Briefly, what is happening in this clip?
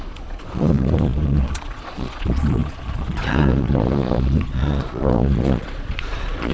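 Wind buffeting the microphone in irregular, low gusts.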